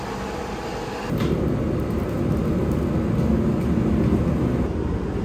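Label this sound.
forge blower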